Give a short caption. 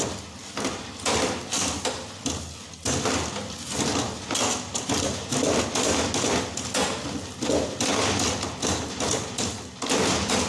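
Wooden spatula stirring and beating thickening amala (yam flour paste) in an aluminium pot.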